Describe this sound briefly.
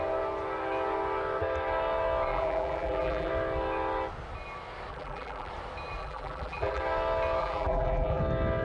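Passenger train locomotive's multi-chime air horn sounding the grade-crossing warning as the train nears the crossing: two long blasts, a short one.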